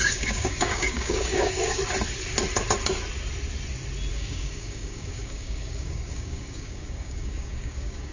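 Soaked rice spooned into hot beef fat in an electric rice cooker pot, which sets off a sudden loud sizzle. A few sharp clicks of a metal spoon on the pot come about two and a half seconds in, then the oil settles into a steadier, quieter sizzle.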